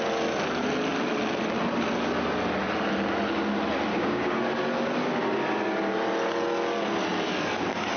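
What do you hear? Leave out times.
Several demo race cars and trucks running on the track together, their engine notes overlapping and rising and falling in pitch as they speed up and slow down.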